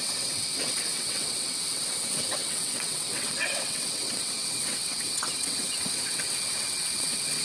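Steady, high insect chorus, with a few faint short scuffs from a downed feral hog kicking in the sand in its death throes.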